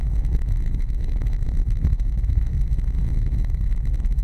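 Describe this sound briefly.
Suzuki Grand Vitara driving through deep snow, heard from inside the cabin: a steady, low-pitched engine and road noise.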